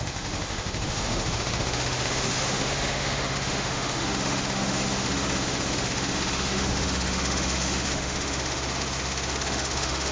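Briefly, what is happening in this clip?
Ursus C-330M tractor's two-cylinder diesel engine running loud under load as it pulls a cultivator.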